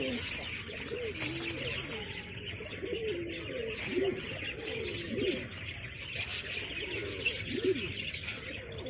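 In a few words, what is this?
pigeon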